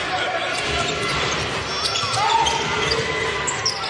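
Basketball being dribbled on a hardwood court, repeated low bounces over steady arena crowd noise.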